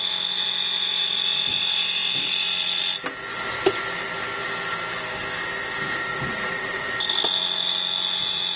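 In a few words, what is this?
grinding wheel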